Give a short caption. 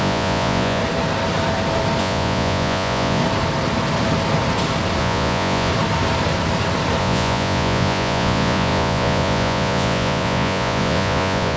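Inside a 1994 Nova Bus Classic cruising on a wet highway: the Detroit Diesel 6V92TA two-stroke V6 runs steadily with a steady whine, and the tyres hiss on the wet pavement.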